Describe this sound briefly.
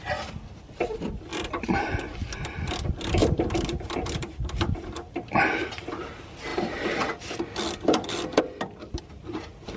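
Hand ratchet clicking in irregular runs of short clicks as a corroded nut is worked off the suspension height-sensor link.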